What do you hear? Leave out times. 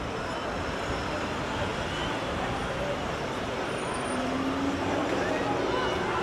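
Steady street traffic: cars passing through an intersection, engines and tyre noise blending into a constant hum.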